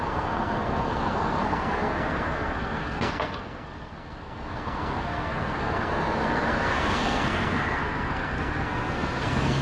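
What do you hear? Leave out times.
Steady road traffic noise from passing vehicles.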